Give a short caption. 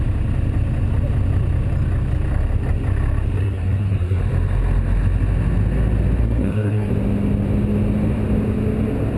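BMW F650GS motorcycle engine running while riding a mountain road.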